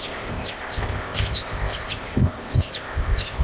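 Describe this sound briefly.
Small birds chirping repeatedly in short high calls over a steady low background rumble.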